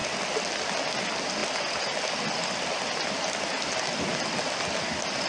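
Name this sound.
rain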